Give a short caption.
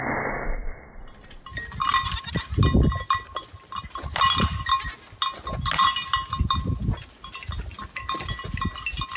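A bell on a goat's collar clanking over and over as the goats move about, its ringing note sounding again with each stroke, with dull low thumps in between.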